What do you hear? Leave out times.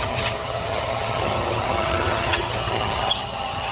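Hart bagless upright vacuum cleaner running steadily on carpet.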